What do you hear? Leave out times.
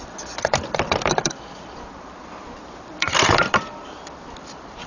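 Metal gramophone turntable platters being handled around a bare clockwork gramophone motor: scattered clinks and clatters of metal on metal.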